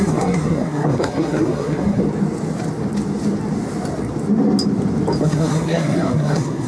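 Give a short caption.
Passenger train heard from inside the carriage while running: a steady rumble of wheels on rails with fine clicking, and indistinct voices in the carriage.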